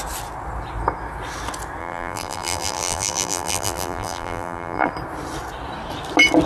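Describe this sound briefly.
Salt being applied to raw chicken pieces in a baking dish: faint rasping and rubbing.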